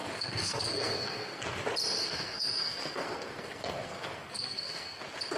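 Athletic shoes squeaking sharply on a sports hall floor, several times, as players run and stop, mixed with thumps of a ball being passed and caught, echoing in the large hall.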